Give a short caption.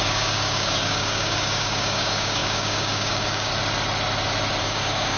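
1996 Honda Civic's VTEC four-cylinder engine idling steadily, run to bleed air pockets out of the cooling system after a coolant change.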